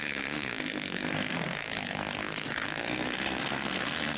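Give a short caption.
Racing quad ATV engines revving hard and backing off over and over as they take the track's jumps and turns.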